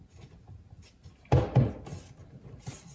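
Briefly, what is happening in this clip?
A wooden 1x4 trim board being handled and pressed into place against a cabinet: scattered knocks and rubbing of wood on wood.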